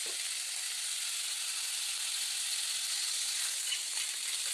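Onion, garlic and ginger masala sizzling steadily in oil in a kadai as it is sautéed (kosha), with a spatula scraping and tapping the pan a few times near the end.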